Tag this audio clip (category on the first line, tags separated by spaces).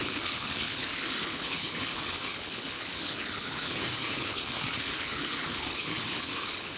Sound effects > Objects / House appliances
toy train run